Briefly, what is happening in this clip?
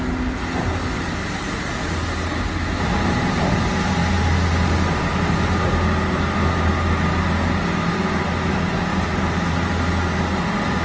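Chairlift running.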